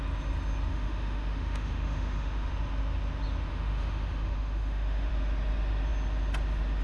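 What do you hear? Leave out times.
Truck engines running steadily while a Ford F-250 pickup is driven slowly up the steel ramps of a car-carrier trailer, with a few faint clicks.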